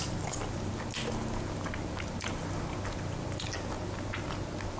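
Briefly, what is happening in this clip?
Close-miked eating of pressure-cooked chicken feet: chewing and sucking with sharp, irregular wet clicks and soft crunches.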